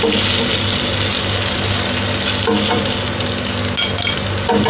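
Chicken satay sizzling steadily on a hot ridged grill pan. A few sharp clicks of metal tongs against the skewers and pan come as the skewers are lifted off, the loudest about four seconds in.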